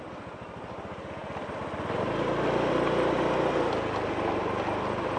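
A motor vehicle engine running. It is quiet at first, grows louder about one and a half seconds in, then holds steady.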